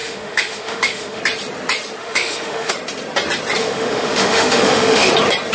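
A metal spatula clanks and scrapes against a steel wok as pad thai noodles are stir-fried, about two strikes a second, over a steady sizzle and burner hiss. In the second half the frying grows louder, and a sharper clank comes near the end.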